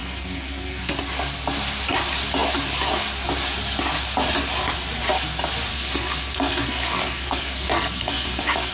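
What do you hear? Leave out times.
Sprouted green gram, peanuts and cowpeas sizzling in hot oil in a metal pan, frying in the masala.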